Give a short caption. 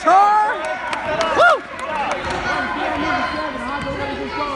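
Basketball game on a gym's hardwood court: a basketball bouncing, with sneakers squeaking and players and spectators shouting.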